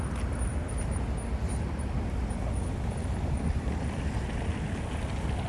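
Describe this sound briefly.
Cars driving past on a cobblestone street: a steady rumble of tyres on the stones and engines.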